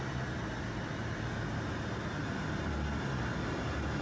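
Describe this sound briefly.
Audi A3's 1.9 TDI Pumpe-Düse diesel engine on a chassis dyno.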